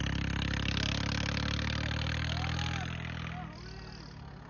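A vehicle engine running at a steady pitch, loud with a rushing noise at first, easing off about three seconds in.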